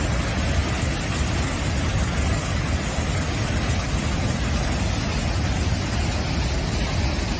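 Dam release water jet blasting from an outlet valve and crashing into the churning river below: a steady, heavy rush of water, heaviest in the low end.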